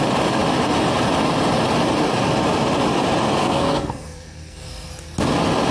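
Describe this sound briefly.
Bernzomatic MAP-gas hand torch burning with a steady hiss as it heats a shrink-fit tool holder.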